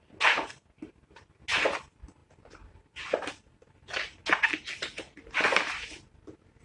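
Large wallpaper sample pages turned by hand, one after another: a papery swish or rustle every second or so, with a couple of quicker ones close together in the middle.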